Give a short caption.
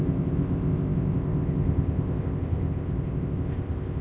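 Boeing 777-300ER rumbling loudly from inside the cabin on the landing rollout, its GE90 engine and runway noise.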